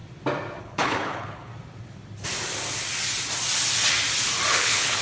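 Liquid poured from a plastic pot onto snowboard cores lying in a forming mould, an even splashing hiss for about three seconds that fades out, after two short sudden knocks about half a second and half a second in.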